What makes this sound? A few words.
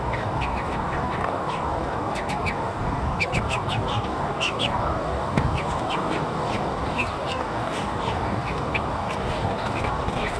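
chicken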